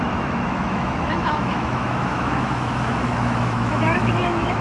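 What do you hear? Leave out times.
Steady city traffic noise, an even rumble and hiss, with faint talking mixed in.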